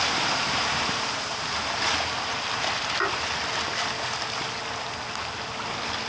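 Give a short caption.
Steady rush of wind and choppy seawater around a boat, with a faint steady motor hum underneath.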